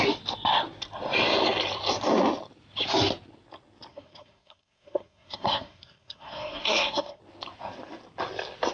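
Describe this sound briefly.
Close-up eating sounds of beef knee cartilage (牛窝骨) being bitten and chewed, in irregular runs of crunching with short pauses between them.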